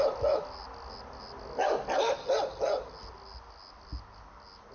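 A dog barking in short groups: a couple of barks at the start, four in quick succession about two seconds in, and another near the end. Under the barks an insect chirps steadily in high, even pulses, about two to three a second.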